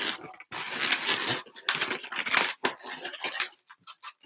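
Latex modelling balloons squeaking and rubbing against one another in irregular stretches as they are handled and twisted together.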